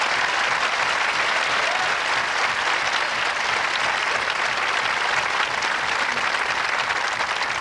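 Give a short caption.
Audience applauding, a steady dense clapping that holds at one level throughout.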